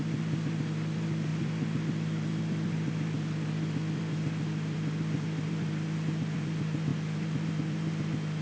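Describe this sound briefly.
Steady drone of the Extra 300L's engine heard over the cockpit intercom during a practice stall.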